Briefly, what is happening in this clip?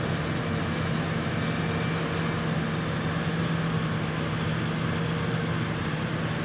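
John Deere self-propelled forage harvester running under load while chopping standing maize: a steady heavy engine drone with several steady hum tones over a broad rushing noise.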